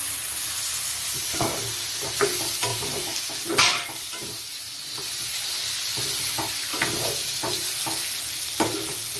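Freshly added tomato pieces frying in hot oil with onions and masala in a kadai: a steady sizzle, with a spatula scraping and knocking against the pan as it is stirred. The sharpest knock comes about three and a half seconds in.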